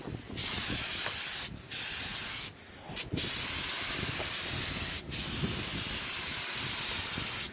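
Compressed-air paint spray gun hissing as it sprays epoxy primer. The hiss starts about half a second in and runs in long passes, cut off briefly a few times as the trigger is released.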